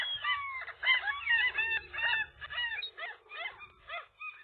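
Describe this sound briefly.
Common gulls calling.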